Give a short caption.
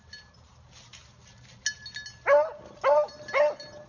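Beagle barking as it hunts a rabbit alone.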